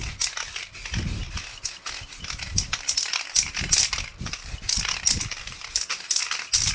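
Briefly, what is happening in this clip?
Aerosol spray paint can in use.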